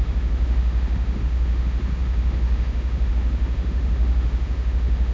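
Steady low hum with a faint hiss underneath, the background noise of an old film soundtrack between narration lines.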